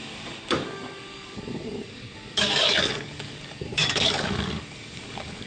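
A metal skimmer ladle working in a pan of bakso meatballs in hot water, clinking against the pan: a sharp knock about half a second in, then two longer bursts of scraping and sloshing as the meatballs are scooped, the second starting with a hard clink.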